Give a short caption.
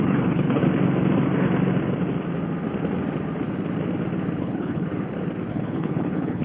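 Suzuki Boulevard M50's V-twin engine running steadily while cruising, with wind and road noise.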